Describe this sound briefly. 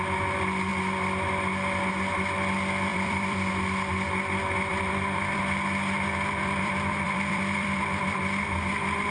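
Legend car's Yamaha four-cylinder motorcycle engine heard from inside the cockpit at racing speed.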